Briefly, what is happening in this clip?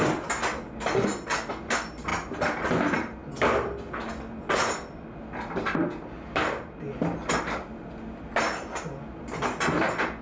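Paint rollers with metal handles being dropped one by one into a plastic crate.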